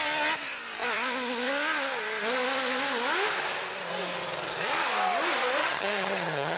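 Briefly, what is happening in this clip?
Hillclimb racing motorcycle engine revving hard as the bike climbs the dirt hill. Its pitch rises and falls again and again as the throttle is opened and chopped.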